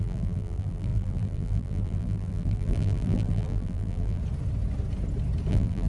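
1930 Ford Model A truck's four-cylinder flathead engine running steadily as the truck cruises along, a low, even rumble heard from inside the cab.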